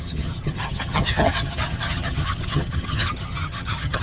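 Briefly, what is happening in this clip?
Several dogs vocalizing as they wrestle in rough play.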